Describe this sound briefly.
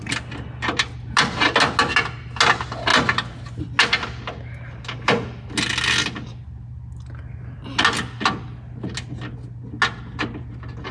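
Hand tools working the radiator's transmission cooler line fittings: a run of irregular metallic clicks and clinks.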